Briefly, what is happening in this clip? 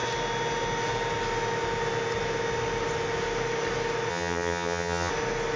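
Blower motor of a window pressure-test rig running with a steady whine.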